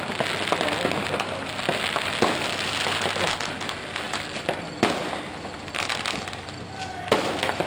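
Fireworks going off across a town: many irregular pops and bangs, some sharp and loud, over a constant background of fainter distant pops. The loudest bangs come about halfway through and again near the end.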